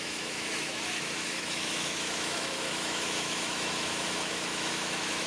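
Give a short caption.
Small gasoline engine of a portable water pump running steadily at a constant speed while pumping out muddy water from a burst water main.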